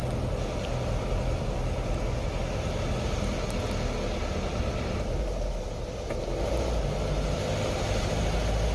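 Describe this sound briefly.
A motor vehicle's engine and road noise.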